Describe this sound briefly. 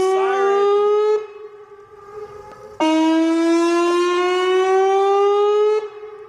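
Pole-mounted outdoor warning siren sounding its weekly test.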